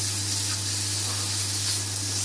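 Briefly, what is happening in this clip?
Sliced onion, capsicum, tomato and green chillies sizzling in hot oil in a frying pan, with a wooden spatula stirring and clicking against the pan now and then.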